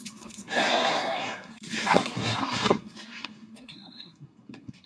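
Electric trolling motor humming steadily, fading out about three seconds in, with two loud rushes of noise in the first three seconds. Near the end the motor's handheld remote gives two short high beeps.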